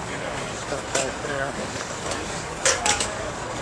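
Background chatter of voices, with a few sharp clatters of aluminium foil pans and steel chafing dishes being handled, the loudest pair about three seconds in.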